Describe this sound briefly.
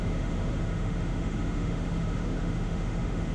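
Loud, steady cabin noise of a helicopter in flight: a deep drone from the rotor and engine, with several steady higher tones running through it.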